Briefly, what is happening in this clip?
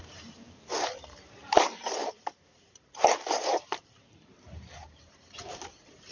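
Sand-and-cement slabs crumbling under hands in a metal basin: wet squelching and splashing in muddy slurry.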